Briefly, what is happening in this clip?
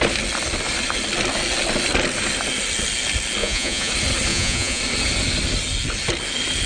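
Mountain bike riding fast down a dusty dirt singletrack: knobby tyres rolling over the dirt and the bike rattling over the bumps, with a steady rumble of wind on the handlebar-mounted microphone.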